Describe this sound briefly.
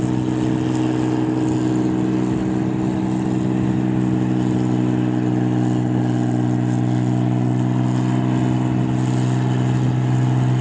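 New Holland 8060 combine harvester's diesel engine running steadily under load with a low, even exhaust note as the machine harvests rice.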